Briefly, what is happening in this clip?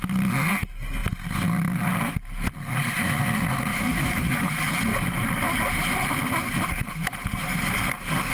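Skis sliding down groomed packed snow, heard from a camera mounted on the ski: a steady rushing and rumbling of the ski on the snow mixed with wind on the microphone.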